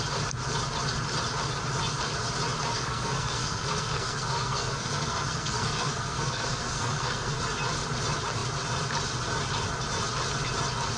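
Frigidaire Gallery dishwasher running its wash cycle, heard from inside the tub: water jets spraying and splashing against the racks and dishes over the steady low hum of the wash pump.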